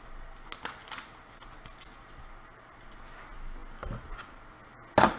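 Trading cards and clear plastic sleeves being handled: faint scattered rustles and scrapes, then a short, sharper snap just before the end.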